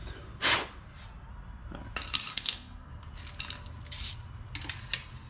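Metal hand tools clinking and clattering as a ratchet and socket are picked out: several short, sharp clanks spread over the seconds, over a steady low hum.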